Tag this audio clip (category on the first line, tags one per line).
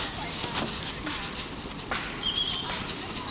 Soundscapes > Nature
data-to-sound
phenological-recording
artistic-intervention
Dendrophone
modified-soundscape
nature
field-recording
sound-installation
weather-data
soundscape
raspberry-pi
alice-holt-forest
natural-soundscape